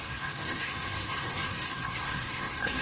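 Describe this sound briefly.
Hands rubbing salt into the wet skin of a whole raw chicken in a metal basin: soft wet squelching and rubbing.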